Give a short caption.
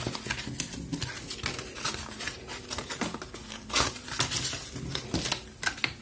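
Stiff cardstock being folded by hand along scored creases: irregular crinkling and rustling with small crisp crackles and clicks as the panels bend.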